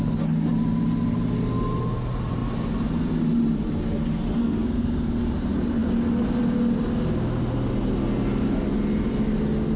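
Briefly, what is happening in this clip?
Nissan RD28 2.8-litre straight-six diesel engine in an S13 race car, heard from inside the cabin, running hard under racing load.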